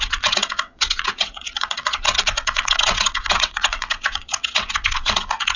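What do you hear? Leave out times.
Rapid, continuous typing on an AJAZZ AK33 75% mechanical keyboard with Cherry MX-clone black switches, ABS keycaps and an aluminium plate.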